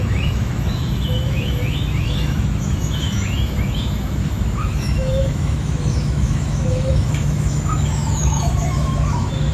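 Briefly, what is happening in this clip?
Mixed birds chirping and whistling in a walk-through aviary: many short, quick calls overlapping throughout.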